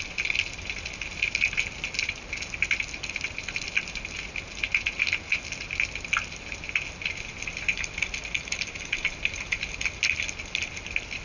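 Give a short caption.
Underwater ambience picked up by a GoPro in its waterproof housing: a steady hiss with a constant dense crackle of tiny clicks.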